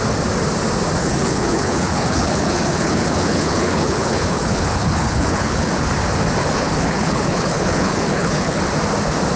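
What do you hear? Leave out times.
Steady rush of a rocky mountain stream, water tumbling over boulders.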